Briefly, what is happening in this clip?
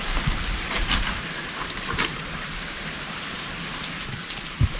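Steady rush of falling water and drips from a waterfall and its spray.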